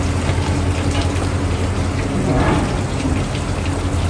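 Steady low machinery drone from construction work under a constant hiss like running water.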